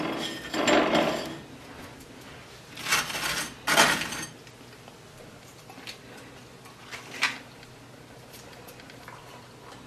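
Table knife scraping margarine across toast, in two stretches of rough strokes, followed by a few light clicks of kitchenware.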